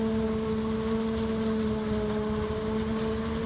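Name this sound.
forage harvester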